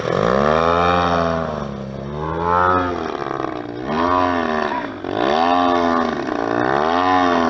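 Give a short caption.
DLE-111 twin-cylinder two-stroke gas engine of a large Pilot Edge RC aerobatic plane in flight.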